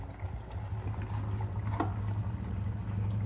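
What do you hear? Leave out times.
Simmering coconut masala bubbling in a clay pot as raw anchovies are slid off a plastic cutting board into it, with a few soft knocks and wet plops, over a steady low hum.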